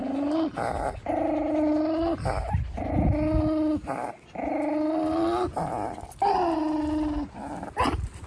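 Small dog growling in about six long, drawn-out calls of roughly a second each, held at a steady pitch, while it is held and wiped. A short sharp click comes near the end.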